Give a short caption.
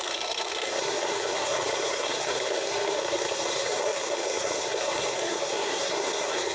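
Homemade belt-driven wood lathe running while a hand-held chisel cuts the spinning wooden blank: a steady scraping of the tool on wood.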